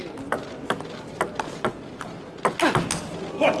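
A table tennis rally: a series of sharp clicks as the celluloid ball is struck by the players' rubber-faced bats and bounces on the table, about a dozen hits and bounces over a few seconds.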